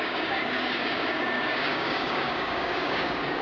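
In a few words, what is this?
airplane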